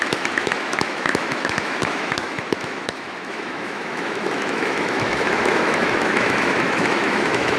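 Audience applause: a few separate claps at first, then from about three and a half seconds in it fills out into steady, louder applause from many hands.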